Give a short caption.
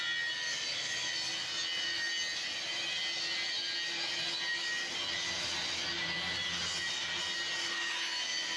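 Handheld electric angle grinder running steadily, its disc grinding against a steel bar: a continuous rasping with a high, steady whine.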